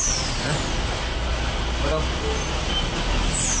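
Road traffic: a steady low engine rumble, with two high hisses falling in pitch, one at the start and one near the end.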